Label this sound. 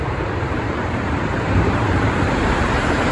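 traffic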